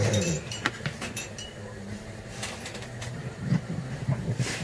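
Light clinks and taps of an upturned drinking glass pressed down through rolled pizza dough onto a silicone baking mat to cut out rounds, with a faint voice underneath.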